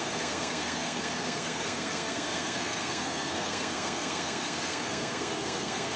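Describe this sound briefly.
An engine running steadily with a constant drone, no change in pitch or level.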